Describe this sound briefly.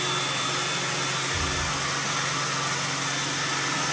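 iRobot Roomba s9+ robot vacuum running: a steady whir of its suction motor and brushes over a low hum.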